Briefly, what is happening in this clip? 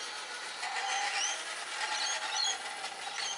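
1:24 scale model trams running along an outdoor garden track: a steady mechanical rattle of small metal wheels on rail.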